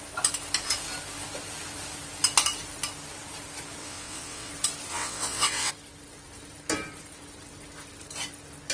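A steel ladle clinking against a steel pan several times as boiled eggs are lowered into a simmering egg-roast gravy and the gravy is spooned over them, over the steady sizzle of the simmering curry.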